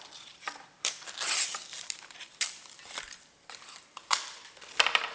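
An aspidistra leaf being torn lengthwise into strips: several short tearing scrapes with brief pauses between.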